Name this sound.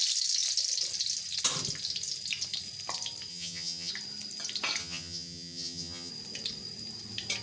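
frying oil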